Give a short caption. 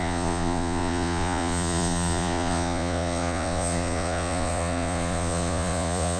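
Helicopter running on the ground ahead of take-off: turbine engines holding a steady high whine over the fast, even beat of the turning main rotor, unchanging in level.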